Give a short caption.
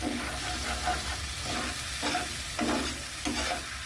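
Spice paste frying and sizzling in oil in a kadai while a steel spatula stirs and scrapes the pan in quick strokes.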